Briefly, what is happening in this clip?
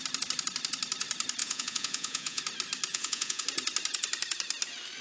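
Battery-powered toy train.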